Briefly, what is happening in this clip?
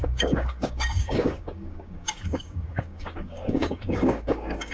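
Close-miked slurping and chewing of spicy instant noodles, with many wet mouth clicks and the odd clink of chopsticks against the bowl.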